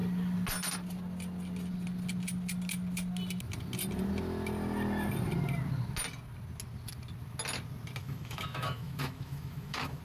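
A steady machine hum that stops about three seconds in, then a short wavering sound that rises and falls. After that come light metallic clicks and clinks as the spring and top collar of a Honda XR200 rear monoshock are handled and removed.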